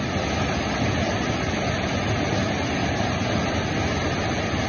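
Water rushing steadily down a small cascade over rocks, a loud, even roar of white water.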